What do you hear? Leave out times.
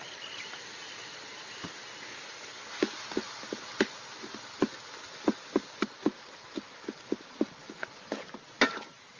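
Vegetables frying in a metal wok with a steady high hiss.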